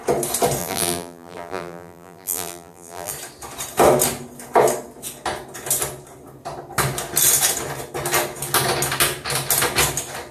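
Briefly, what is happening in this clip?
Kitchen sink drain fitting being twisted and tightened by hand: irregular clicks, knocks and scrapes of plastic and metal parts, over a steady low hum.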